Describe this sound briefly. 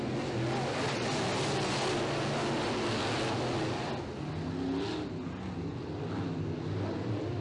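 A pack of dirt-track promodified race cars running their V8 engines around the oval.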